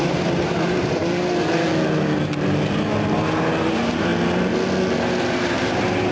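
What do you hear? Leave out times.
Engines of several banger racing cars running hard together, their notes wavering up and down as the cars accelerate and slow.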